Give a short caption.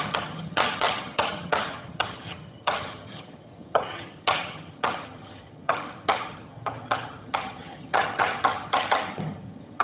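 Pen strokes and taps of hand writing or drawing: quick clusters of sharp clicks and short scratchy strokes, with brief pauses between bursts.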